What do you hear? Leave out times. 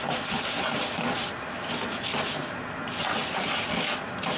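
Wooden chopsticks stirring scallop mantles into potato starch in a plastic bowl: irregular taps and clicks against the bowl with scraping and rubbing.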